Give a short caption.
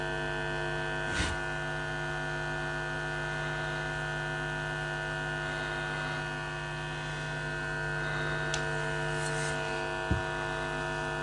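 Paradigm Atom woofer driven with a steady low test tone from an oscillator and amplifier, heard as a constant buzzing hum with overtones. The tone keeps the cone moving so it stays centred while the glue on the new foam surround sets. A few light clicks come through as the edge is pressed down.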